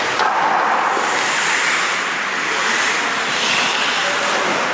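Ice hockey game sound in an indoor rink: a steady hiss of skates on the ice and rink noise, with a sharp knock about half a second in and another near the end.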